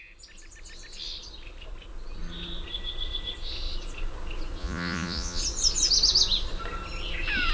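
Gray catbird singing a long run of varied short chirps and quick falling notes, over a steady low background rumble. The sound fades in from silence at the start.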